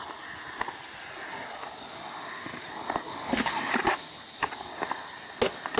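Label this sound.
skateboard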